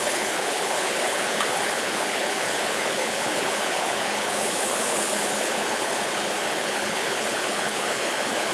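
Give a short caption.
Hot case-hardened mild steel V-block quenched in a bucket of water and swished through it in a figure eight: a steady rushing hiss and bubbling of water boiling off the hot steel.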